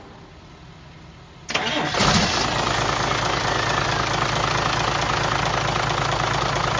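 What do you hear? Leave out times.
Hino J08C inline-six diesel engine of a 1998 Hino Ranger dump truck idling steadily. It fades to a lower level for a while.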